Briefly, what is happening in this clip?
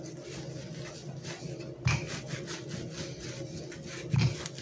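Wooden rolling pin rolling out bread dough on a floured cloth, a soft steady rubbing over a low hum. Several sharp knocks break in.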